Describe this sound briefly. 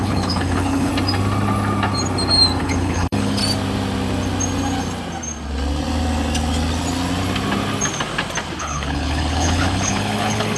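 Caterpillar D6R XL bulldozer's diesel engine working hard as the dozer pushes earth, its pitch rising and falling again and again as the load comes on and off.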